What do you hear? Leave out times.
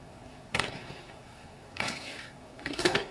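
Hands handling yarn and a needle at a cloth doll's head: three brief rustles.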